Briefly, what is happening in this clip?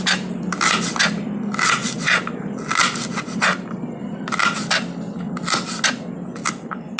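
A knife cutting through an onion.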